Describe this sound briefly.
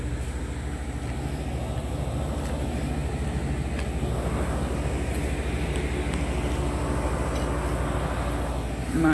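Outdoor packaged air-conditioning unit running.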